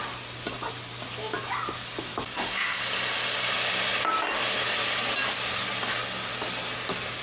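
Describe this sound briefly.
Home cooking: a utensil clicking and clinking against cookware many times while food sizzles.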